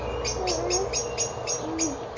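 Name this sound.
dove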